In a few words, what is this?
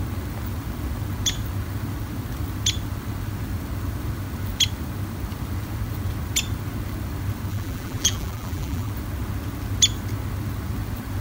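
squeak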